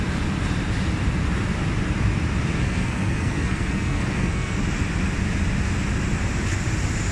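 Steady rain falling on wet pavement and puddles, an even hiss with no letup.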